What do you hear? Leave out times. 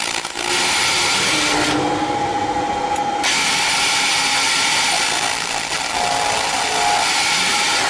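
Metal lathe turning a metal bar, the tool taking cuts with a loud hissing cutting noise.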